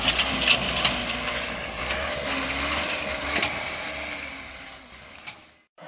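Dump truck's diesel engine running as it strains to pull out of a rut, with stones and gravel crunching under the tyres, fading out near the end.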